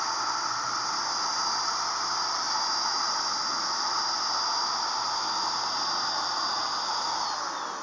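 RexBeti 700-watt HVLP electric paint spray gun running steadily while spraying paint: a loud blower hiss with a steady high whine. Near the end it is switched off, and the motor winds down, its whine falling in pitch as it fades.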